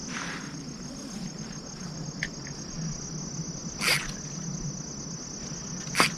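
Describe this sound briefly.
Insects keeping up a steady, high, finely pulsing trill.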